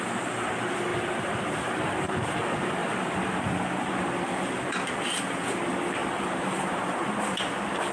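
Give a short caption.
A steady hiss.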